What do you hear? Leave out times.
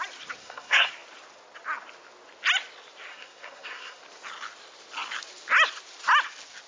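Australian cattle dogs barking in play: short, sharp barks in uneven bursts, often two or three close together.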